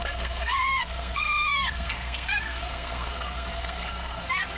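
Chimpanzee giving about five short, high-pitched, wavering cries, the longest about a second in.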